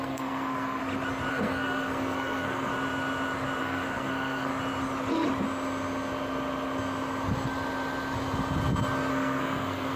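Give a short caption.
Creality CR-10S 3D printer running a print: its oversized part-cooling fan gives a steady hum with a low tone, while the stepper motors whine in short tones at several pitches that start, stop and change as the print head moves. A few light knocks come through.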